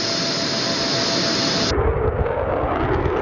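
Jet engines of a Sukhoi Su-34 running on the ground: a steady, loud hiss with a faint steady whine. A little over halfway through it cuts abruptly to a lower, rougher rumble.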